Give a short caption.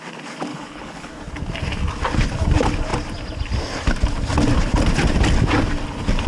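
Mountain bike riding down a rough dirt forest trail, heard from the bike: tyres rolling over dirt and the bike rattling and knocking over bumps.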